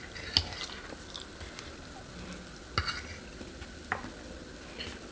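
Metal fork clicking and scraping against a wooden serving board and a paper noodle cup while vegetables are picked up, with about five sharp taps spread through.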